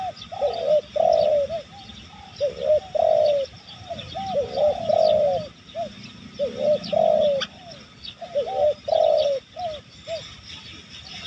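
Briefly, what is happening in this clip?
Spotted doves (tekukur) cooing.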